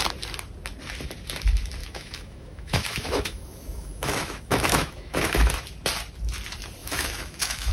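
Small plastic zip-lock bags of resin diamond painting drills crinkling as they are handled and set down, in a string of quiet short rustles.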